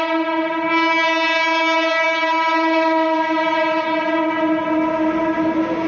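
Indian suburban local train (EMU) sounding one long, steady horn blast as it pulls into the station, with the noise of the train running alongside growing beneath it near the end.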